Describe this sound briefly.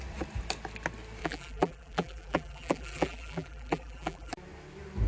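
Open wood fire crackling.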